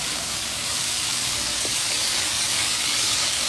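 Chicken fajita filling sizzling steadily in a hot frying pan.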